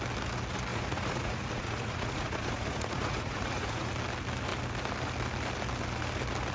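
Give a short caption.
Steady rain falling: an even hiss with scattered drop taps, and a few sharper taps.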